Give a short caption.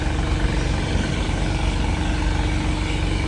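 A steady mechanical hum, like an engine running, over a low even rumble.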